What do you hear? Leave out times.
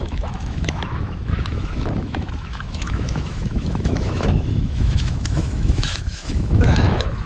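Wind buffeting the microphone in a steady low rumble, with scattered knocks and clunks from gear being handled on the deck of a jon boat.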